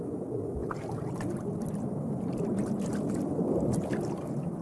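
Muffled underwater rushing and gurgling of water stirred by a swimming otter, with faint scattered ticks from about a second in.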